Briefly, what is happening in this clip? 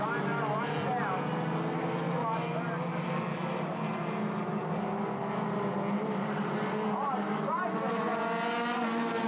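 Four-cylinder compact race cars running laps on a paved short oval. The engines rev up and down through the turns and swell louder several times as cars pass.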